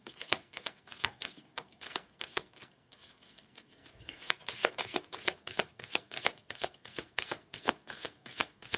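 A deck of oracle cards being shuffled by hand, the cards flicking and slapping against each other in a quick run of several clicks a second. The shuffling eases off for a moment about two and a half seconds in, then picks up again, dense, until near the end.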